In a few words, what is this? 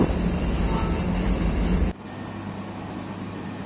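bakery machinery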